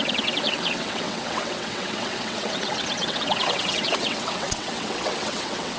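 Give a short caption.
Shallow rocky stream running steadily.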